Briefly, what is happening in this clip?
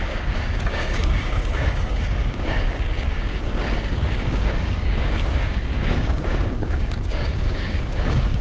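Wind buffeting the microphone while riding an electric mountain bike, a steady low rumble with many small rattles and knocks from the bike over the ground.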